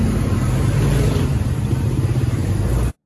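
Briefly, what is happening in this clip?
Motorcycle engine of a tricycle running as it rides, heard from inside its sidecar with road and wind noise.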